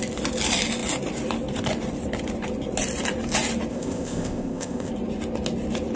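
Cardboard backing of a microSD card's blister pack being torn open by hand, with faint, irregular short rips and crinkling of card and plastic.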